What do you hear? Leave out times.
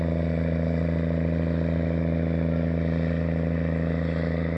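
Engine of the Lakeland Queen sternwheel paddle boat running steadily.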